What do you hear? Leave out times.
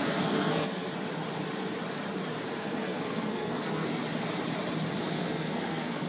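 Steady noise of water-damage drying fans (carpet air movers) running.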